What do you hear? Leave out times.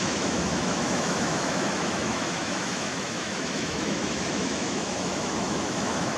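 Black Sea surf breaking and washing up a sandy beach: a continuous rushing wash that swells and eases slightly with each wave.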